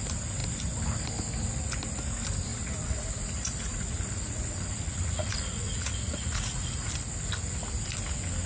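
Scattered small crunches and clicks of crispy fried chicken being bitten, chewed and pulled apart by hand, over a steady high-pitched chorus of evening insects and a low background rumble.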